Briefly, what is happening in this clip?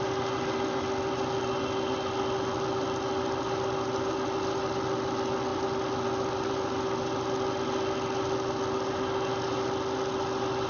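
Knee mill's spindle running at steady speed with a constant mid-pitched tone while a tiny #76 drill bit is hand-fed through a sensitive drill chuck.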